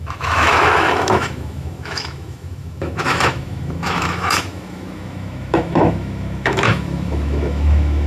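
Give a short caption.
Small plastic toy kitchen pieces handled and set down on a table: a series of light clicks and clatters, with a couple of short rustling scrapes as pieces are slid about.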